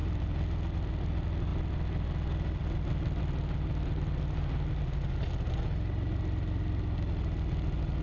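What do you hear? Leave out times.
1998 Harley-Davidson Road Glide's V-twin engine running under way on the road. The engine note steps up and down in pitch several times as the rider changes speed.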